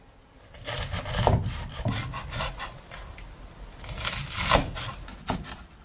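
Knife sawing through the crackling skin of freshly fried crispy pork belly on a wooden cutting board: uneven crunching, rasping strokes, loudest a little before four and a half seconds in. The crunch is the sign of skin fried properly crisp.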